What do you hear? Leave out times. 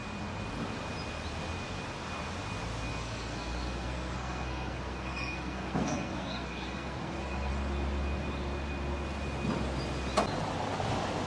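Outdoor city ambience with a steady traffic hum and scattered high, short chirps.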